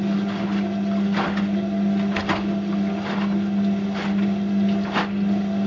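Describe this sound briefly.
Indesit IWD71451 washing machine's motor starting up, turning the drum with a steady hum and stopping again, a wash-cycle tumble on the Cottons 60 programme.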